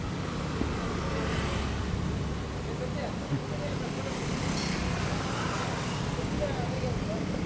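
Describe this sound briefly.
Light road traffic: motor vehicles passing one at a time, each a swell of engine and tyre noise, about five passes.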